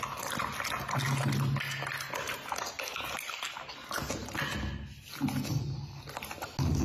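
A bully-breed dog licking and smacking its lips with wet clicks, giving short low grumbling moans, and a louder low grumble starting near the end.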